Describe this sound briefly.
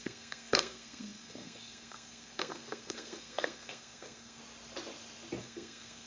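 Plastic spoon scraping and tapping inside a glass jar and against a plastic mixing bowl while paste is scooped out: scattered light clicks and scrapes.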